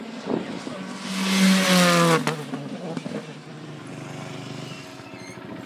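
Turbocharged four-cylinder rally car engine at high revs, loudest about one and a half to two and a half seconds in, its pitch falling, then running on lower and steadier.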